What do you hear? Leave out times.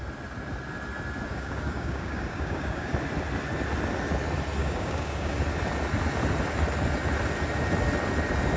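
Motorcycle riding at highway speed: wind rushing over the helmet microphone over the engine's drone, growing louder as the bike speeds up.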